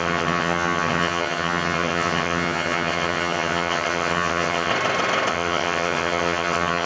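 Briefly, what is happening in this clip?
Compact tractor's engine running steadily at close range, with a steady hum and no change in speed.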